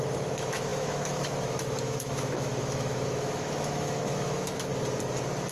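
A fishing boat's engine running steadily, with scattered sharp knocks and slaps as a freshly landed mahi-mahi thrashes on the wet deck.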